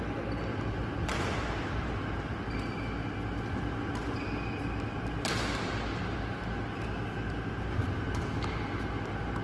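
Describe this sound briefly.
Badminton racket striking shuttlecocks in a multi-shuttle feeding drill.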